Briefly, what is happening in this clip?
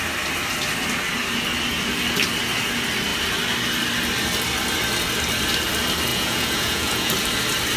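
Shower running steadily, its spray falling on a person rinsing off in a tiled shower stall.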